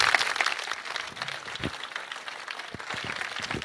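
Audience applauding, loudest at the start and thinning out to scattered clapping over the next few seconds.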